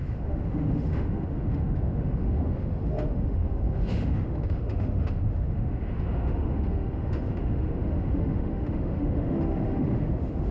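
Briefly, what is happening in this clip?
Electric commuter train running, heard from just behind the driver's cab: a steady low rumble of wheels on track, with scattered sharp clicks as the wheels pass over rail joints and points.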